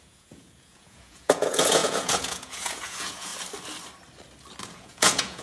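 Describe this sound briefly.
Capybaras feeding at a steel tray of pellets and hay.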